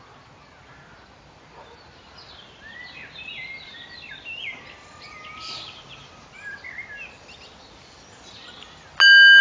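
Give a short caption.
Buddhist singing bowl struck with a wooden mallet.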